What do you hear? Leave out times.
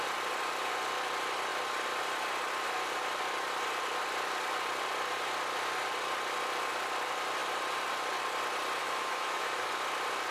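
Generator engine running with a loud, steady drone and a constant hum, unchanging in pitch and level.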